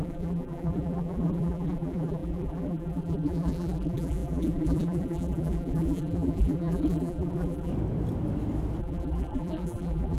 Muhlenberg College Hillel, West Chew Street, Allentown, PA, USA - Century Arch
You can hear sounds around the microphone, including the Muhlenberg toll bounce off the Century arch in a unique way. We also hear leaves scratching against the ground due to the wind.